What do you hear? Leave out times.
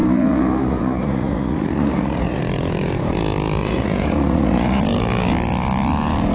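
2019 Suzuki RMZ450 single-cylinder four-stroke dirt bike engine with a Yoshimura RS-12 full exhaust, ridden hard: the engine pitch rises and falls again and again as the throttle is opened and closed and the gears change.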